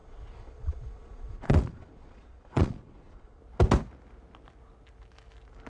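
Foley hit effects: objects struck by hand, three short sharp knocks about a second apart, the third a quick double.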